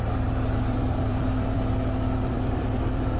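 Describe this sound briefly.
Diesel engine of a single-drum road roller running steadily as its steel drum rolls over a freshly spread gravel road base, with a strong low hum.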